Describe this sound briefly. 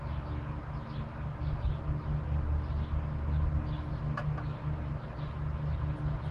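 Light, repeated clicking of a ratcheting wrench turning the bolt of a homemade valve spring compressor.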